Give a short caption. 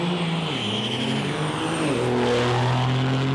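Two diesel drag-racing pickup trucks at full throttle down the strip, engines climbing in pitch with drops at the gear changes and loudest as they pass.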